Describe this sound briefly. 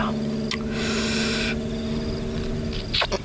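Someone reacting to very spicy food: sharp hissing breaths drawn and blown through the lips, with lip smacks and clicks.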